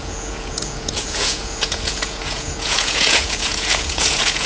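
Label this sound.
leaf rustling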